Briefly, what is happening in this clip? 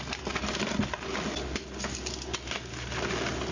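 Blocks of plain white gym chalk crunching and crumbling as hands squeeze and break them: an unbroken run of crisp cracks and powdery crumbling.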